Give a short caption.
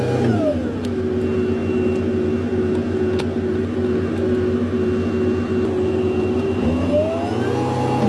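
Backhoe loader's diesel engine running, heard from the operator's cab.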